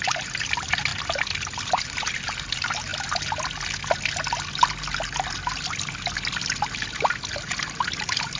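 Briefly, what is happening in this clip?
Water trickling and splashing steadily, with many small drips and splashes.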